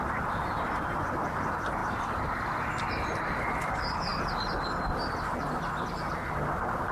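Steady outdoor background hiss, with a small bird chirping a short run of high calls about three to five seconds in.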